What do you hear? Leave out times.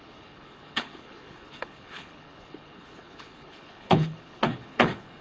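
A few scattered knocks.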